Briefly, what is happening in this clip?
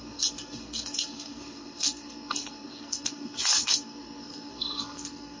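Trading cards and foil pack wrappers being handled: scattered light clicks and crinkles.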